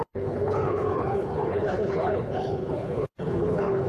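Indistinct chatter of many visitors talking at once in a large hall. The sound cuts out for an instant twice.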